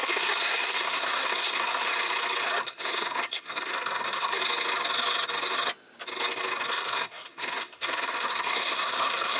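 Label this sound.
file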